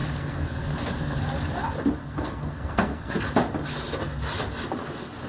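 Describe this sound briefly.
Restaurant kitchen food preparation.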